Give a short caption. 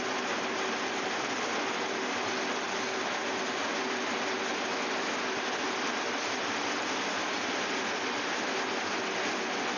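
Circular looms weaving tubular fabric, running steadily: a dense, even clatter with a faint steady hum underneath.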